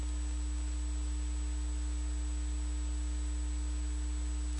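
Steady electrical mains hum with a faint hiss and a thin high whine. There is a faint click just before the end.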